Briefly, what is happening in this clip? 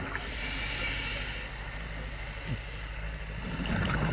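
Scuba diver breathing through a regulator underwater.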